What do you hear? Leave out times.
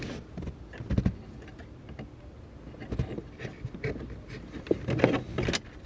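Hands working a nylon cable tie around a plastic air duct under a car's dashboard: scattered clicks, taps and rustles of plastic.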